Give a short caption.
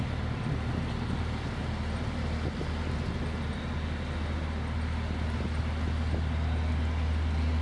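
Ship diesel engines running with a loud, steady low drone.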